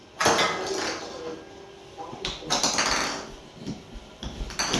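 A small plastic toy ball clattering across a tile floor in three short bursts.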